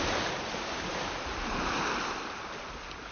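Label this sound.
sea waves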